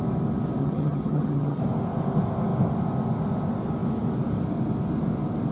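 Great Western Railway Class 165 diesel multiple unit running, heard from inside the carriage: a steady low rumble of underfloor engine and rail noise, with a faint steady whine.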